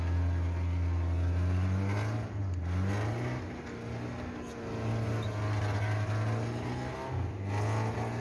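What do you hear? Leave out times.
Car engine heard from inside the cabin while driving.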